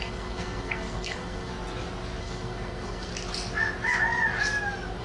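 Small clicks and smacks of food being handled and eaten by hand. About four seconds in, one drawn-out pitched call rises above them for about a second and drops a little at the end.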